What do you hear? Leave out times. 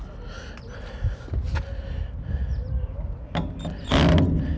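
Keyless chuck of a cordless drill being twisted by hand to change the drill bit: a run of sharp separate clicks.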